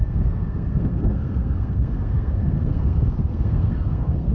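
Wind noise from airflow rushing past a Wills Wing UltraSport 166 hang glider in flight, buffeting the microphone with a steady low rumble. Faint thin high tones sound underneath, with a couple of short pitch glides downward about three and a half seconds in.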